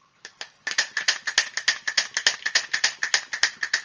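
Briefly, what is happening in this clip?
Small bicycle hand pump inflating a freshly patched inner tube, with quick short strokes that each give a sharp puff of air. A few strokes come first.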